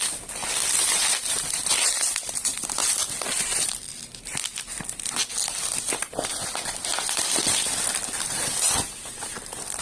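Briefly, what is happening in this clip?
Plastic bubble wrap crinkling and rustling as it is pulled by hand off a cardboard box, in irregular crackly handling noise.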